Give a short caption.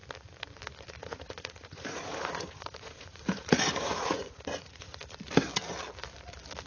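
A perforated metal spoon stirring and scraping crumbly buffalo-colostrum curds as they roast in ghee in a metal pot. There is a low sizzle of frying, with irregular scrapes of the spoon against the pot.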